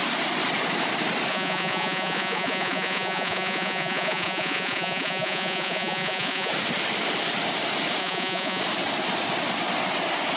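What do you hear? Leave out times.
Ring of fountain jets bubbling up and splashing back into the basin, a steady continuous rush of water.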